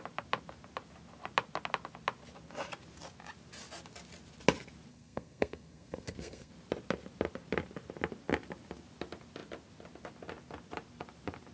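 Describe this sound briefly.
Clear plastic film over a tray of coloured sand crinkling under fingers: a dense, irregular run of small crackles and clicks.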